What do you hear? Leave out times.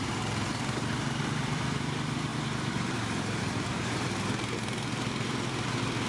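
Two Sears garden tractor engines running hard under load as the tractors pull against each other, their rear tyres spinning and digging into the turf. The engine note is steady with small rises and falls in pitch.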